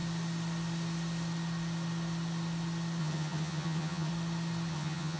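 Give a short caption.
CNC milling machine running: a steady low hum and hiss.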